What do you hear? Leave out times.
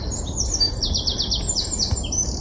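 A small songbird singing.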